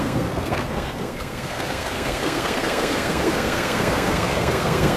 Au bout de l'île. Marée montante. Des vagues et des rochers.
At the end of the island. Rising tide. Waves, rocks.
April 2019.